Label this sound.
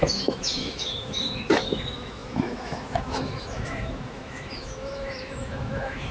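bee smoker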